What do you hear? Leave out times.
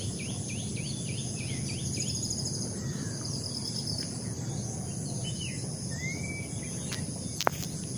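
A steady high-pitched insect chorus of crickets trilling, with short runs of small birds chirping over it and a low rumble underneath.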